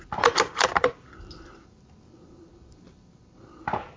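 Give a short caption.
A single shot from a Lithgow LA101 .22 LR bolt-action rifle firing Lapua Midas Plus.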